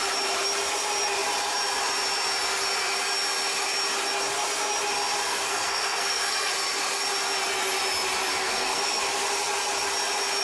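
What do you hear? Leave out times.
Electric drain snake's motor running steadily with a constant whine while its cable turns inside the kitchen sink drain line.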